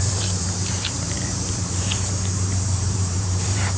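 Aerosol spray-paint can sprayed in three short hissing bursts, a second or so apart, over a steady low hum.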